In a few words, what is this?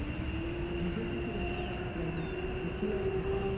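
jet engine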